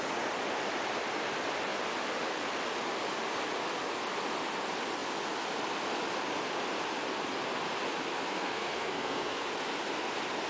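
River water pouring over a low weir and churning into white water below it: a steady, loud rushing.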